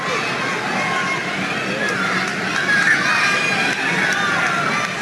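Crowd of spectators in an arena shouting and cheering, many voices overlapping at a steady level.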